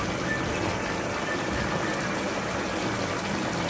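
Thick yogurt-based mutton gravy bubbling steadily in a frying pan over the heat, a faint, even simmer.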